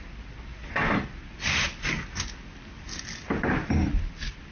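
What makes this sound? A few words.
wood and metal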